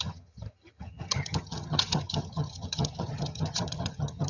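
Plastic plate fanning a freshly lit charcoal stove in quick, even strokes, a rapid run of air whooshes against the microphone, to get the charcoal burning. The strokes start about a second in, with sharp crackles from the burning fire among them.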